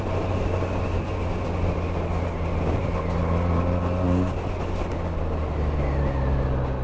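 Benelli TNT 300's parallel-twin engine and exhaust running steadily under way, heard from on the bike. The engine note drops a step about four and a half seconds in.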